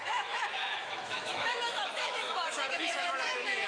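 Several voices talking over one another, a steady din of chatter from a crowded dinner table.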